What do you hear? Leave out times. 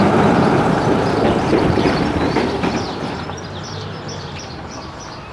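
A car towing a box trailer drives away along an asphalt road, its road noise fading steadily.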